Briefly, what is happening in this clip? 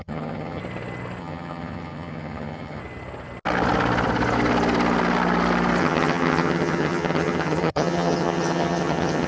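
Firefighting helicopter flying with a water bucket slung beneath it: a steady drone of turbine and rotor.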